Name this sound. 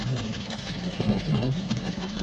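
seismograph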